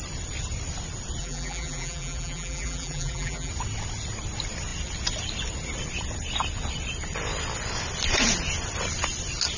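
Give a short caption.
Steady high-pitched drone of an insect chorus.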